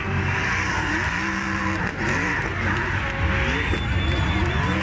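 Drift car engine revving hard while the car slides, its revs climbing, holding and dropping again several times, over the constant screech of spinning tyres.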